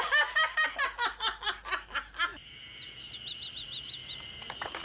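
A woman laughing hard in a quick run of 'ha-ha-ha' for about two and a half seconds. Then, more quietly, birds chirping, one giving a short call repeated about five times.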